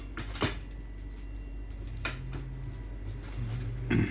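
A few light clicks and knocks and a short rustle as a package is handled and moved on a kitchen counter, with a faint low hum between them.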